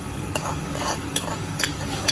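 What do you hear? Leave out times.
A spatula stirring fried paneer cubes into a simmering tomato masala in a metal kadai, with a steady sizzle and a few sharp clicks where the spatula knocks against the pan.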